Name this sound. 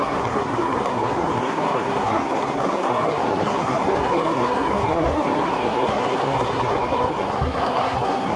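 stream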